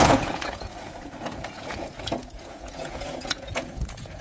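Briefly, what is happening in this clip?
Loose rocks knocking and clattering as they are gathered and tossed by hand.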